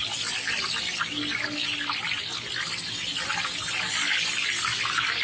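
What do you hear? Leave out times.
Chicken pieces deep-frying in a large wok of hot oil: a steady, dense sizzle full of fine crackles.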